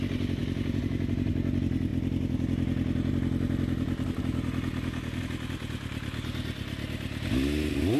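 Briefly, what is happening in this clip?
Suzuki Bandit 250's four-cylinder engine idling.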